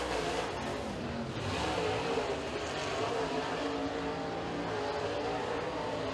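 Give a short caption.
Dirt Super Late Model race car's V8 engine running at full throttle around the oval on a qualifying lap, a loud continuous engine note whose pitch wavers slightly.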